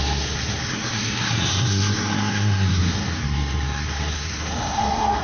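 Fire engine's Detroit Diesel Series 60 engine rumbling as the 2004 Seagrave pumper pulls away. About four and a half seconds in, its warning signal comes on, sweeping up quickly and then held as a steady high tone.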